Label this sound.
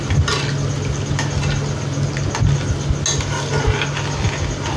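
spoon stirring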